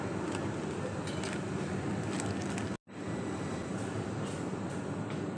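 Steady supermarket ambience: a noisy hum with indistinct voices and a few light clicks, broken by a short dropout a little past halfway.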